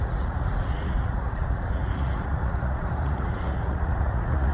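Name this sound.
cricket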